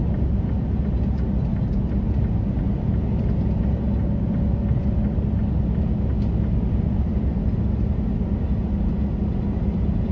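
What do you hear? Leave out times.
Steady drone of a semi truck's diesel engine and road noise, heard from inside the cab while cruising at an even speed.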